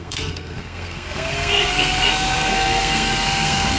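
A home UPS inverter switching on from a 12-volt supply after repair. A click comes about a third of a second in. From about a second in, a whir rises in pitch over roughly a second and then runs steadily, like a small cooling fan spinning up.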